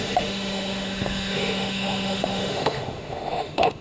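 Climbing a wooden pole: a few sharp knocks and clicks as hands, shoes and climbing gear strike and scrape the wood, the loudest about half a second in and another burst near the end, over a low steady hum that stops about three seconds in.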